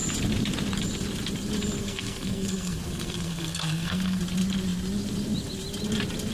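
Lakeside outdoor sound: a low, steady drone that slowly sags and rises in pitch, with scattered small chirps and ticks from birds.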